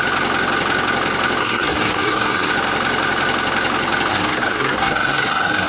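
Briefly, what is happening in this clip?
Tractor diesel engine idling steadily at low revs.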